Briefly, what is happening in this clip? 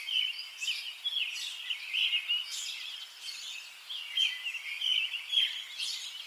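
Birds chirping and singing in a steady run of short, high calls.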